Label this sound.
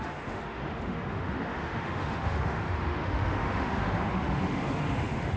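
wind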